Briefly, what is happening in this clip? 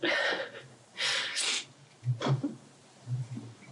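A woman crying: a series of short, sharp sniffles and shaky breaths, with faint low whimpers between them.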